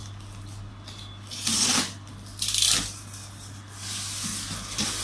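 Packing tape on a cardboard box being slit with a box cutter and ripped open: two short rips about one and a half and two and a half seconds in, then a longer stretch of cardboard sliding and rubbing as the box is opened.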